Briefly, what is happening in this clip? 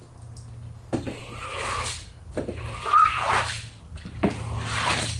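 Rubber-bladed floor squeegee pushing standing water across a wet concrete floor: about five swishing, splashing strokes, with a few light knocks between them as the squeegee is set down on the floor.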